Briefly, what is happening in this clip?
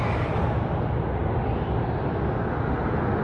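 Interstate highway traffic: a continuous low hum and tyre hiss.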